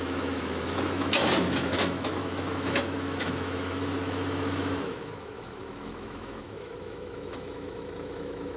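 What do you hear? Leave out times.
Engine of a piece of heavy equipment running steadily, with repeated sharp metal clanks and knocks.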